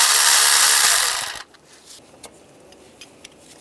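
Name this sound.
cordless ratchet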